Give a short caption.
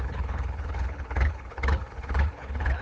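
Kubota DC-70 combine harvester's diesel engine running under load as the loaded machine crawls on its tracks over steel ramp plates.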